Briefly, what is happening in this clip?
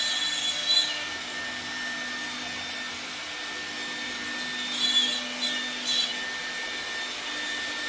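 CNC wood router spindle running with a steady high whine while its bit carves wood.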